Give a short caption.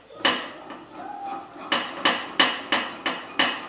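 Small coping-style frame saw cutting a thin metal rod by hand.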